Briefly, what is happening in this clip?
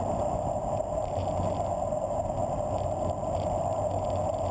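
Steady, loud rush of wind over a handlebar-mounted camera on a road bike descending at speed, with a low rumble of the tyres on the pavement underneath.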